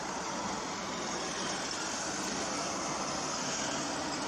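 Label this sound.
train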